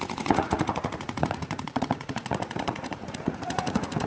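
Paintball markers firing in rapid, overlapping strings of shots, several guns going at once, for the whole stretch.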